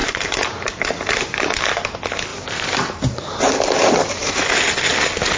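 Small clear plastic bags of printer-kit parts being handled, crinkling faintly with irregular crackles.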